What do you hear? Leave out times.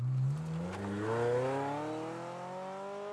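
Ferrari F355 Challenge's 3.5-litre V8 accelerating away.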